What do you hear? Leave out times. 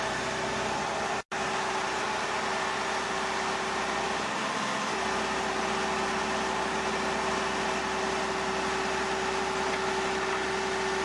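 Engine of a sling boat hoist running steadily while it lifts a boat out of the water.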